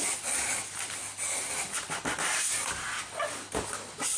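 Polystyrene foam packing squeaking and scraping in irregular bursts, with a few light knocks, as a foam spacer block is pulled free and a shotgun barrel is lifted out of its foam slot.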